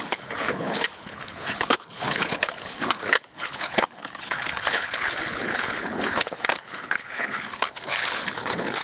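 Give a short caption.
Skateboard wheels rolling over rough asphalt, broken again and again by sharp wooden clacks of the board popping and landing during tricks.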